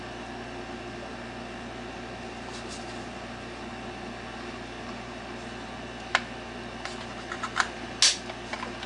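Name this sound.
computer mouse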